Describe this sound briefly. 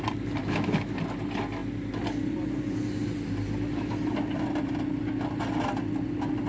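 Hidromek 102B backhoe loader's diesel engine running steadily under hydraulic load as the backhoe bucket digs into a pile of soil, with a few short knocks and scrapes from the bucket.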